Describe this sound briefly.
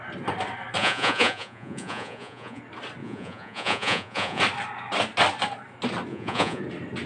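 A metal rod stabbing and chipping ice packed around the canister of a traditional ice cream tub.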